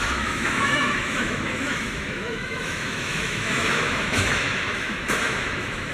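Ice hockey being played in a rink: a steady wash of skates on the ice and voices calling out, with two sharp clacks about a second apart near the end.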